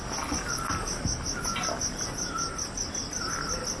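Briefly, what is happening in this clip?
Insects trilling steadily in a high, rapidly pulsing drone.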